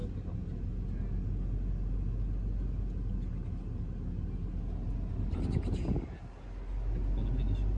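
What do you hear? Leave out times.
Engine and road noise heard inside the cab of a Mazda Bongo van driving slowly.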